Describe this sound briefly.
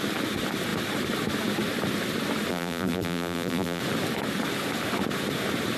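Monsoon rain pouring steadily on forest foliage: a continuous hiss with many sharp, close drops ticking through it.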